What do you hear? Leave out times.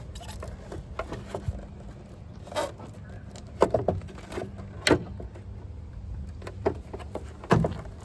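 Mercedes Sprinter van's plastic tail light housing being pulled and wiggled by hand off its mounting clips: irregular plastic clicks, knocks and scrapes.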